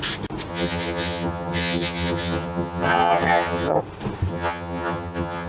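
Damp cloth rubbing in quick irregular strokes along a cold-blued steel gun tube, wiping off the spent bluing gel. There is one sharp knock about four seconds in.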